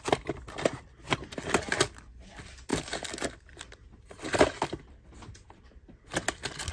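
Plastic-bagged and carded model railroad detail parts being rummaged through by hand in a plastic storage drawer: bags crinkling and packages clacking against each other and the drawer in uneven spells, loudest about four and a half seconds in.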